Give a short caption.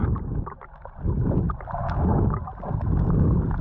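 Muffled underwater water noise heard by an action camera in a waterproof housing as it moves through shallow water: gurgling and sloshing with irregular low surges.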